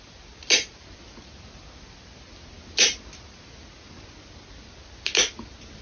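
Pet nail clippers snipping a cat's claws: three sharp clicks about two and a half seconds apart, the last a quick double click.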